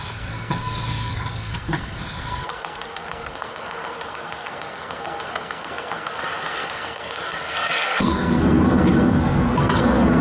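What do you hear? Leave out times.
A few faint clicks as sharpening stones are handled and swapped on a Wicked Edge guided knife sharpener.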